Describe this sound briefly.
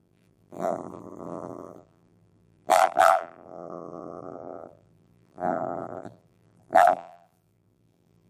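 Dogs barking and growling at each other: sharp barks, mostly in pairs, alternating with drawn-out growls.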